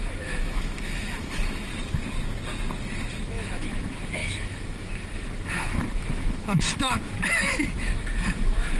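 Low rustling and handling noise from crawling over a rope cargo net on a metal frame, with a few sharp knocks about six and a half seconds in.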